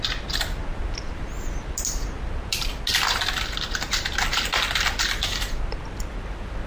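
Typing on a computer keyboard: scattered keystrokes at first, then a fast run of keys for about three seconds that stops around five and a half seconds in.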